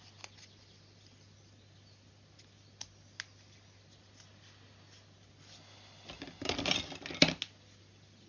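Small plastic model-kit parts and hobby tools handled on a cutting mat: two light ticks about two and a half seconds in, then a short burst of clicking and rattling about six seconds in that ends in a sharp snap.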